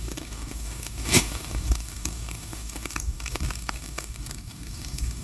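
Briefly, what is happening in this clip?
Rice straw burning in rows on the field.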